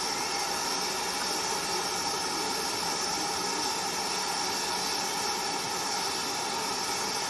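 Steam hissing steadily from a standing GWR 5600 class 0-6-2 tank locomotive, No. 5643.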